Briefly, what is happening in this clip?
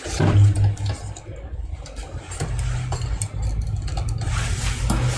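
Inflated air-column bubble wrap being handled and spread out on a workbench.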